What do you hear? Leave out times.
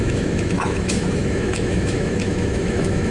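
Tabby kitten eating wet food from a saucer: faint, irregular chewing clicks over a steady low hiss.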